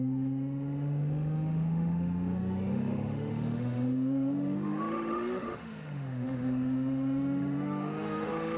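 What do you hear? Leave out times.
Single-turbo VQ35HR 3.5-litre V6 accelerating hard.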